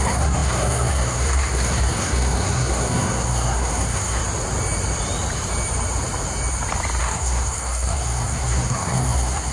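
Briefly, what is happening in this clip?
Steady high-pitched chorus of insects buzzing in tropical palm-forest undergrowth, over a low rumble, with a few short chirps.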